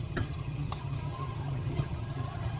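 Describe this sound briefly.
Volleyball being hit by players' hands and arms during a rally.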